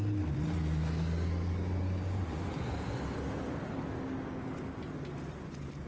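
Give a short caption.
Motorcycle engine pulling away and accelerating.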